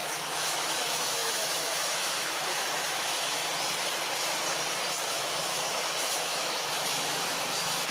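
Steady outdoor background hiss with a faint low hum underneath, and a short sharp click near the end.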